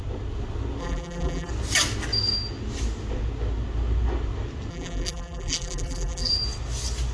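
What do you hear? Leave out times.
Light clicks and taps of hands handling a phone's parts and repair tools on a workbench mat, over a steady low hum.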